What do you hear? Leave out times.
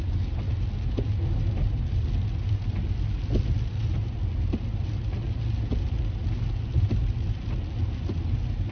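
Car interior noise while driving on a rain-soaked freeway: a steady low road rumble with the hiss of wet tyres and rain hitting the windshield.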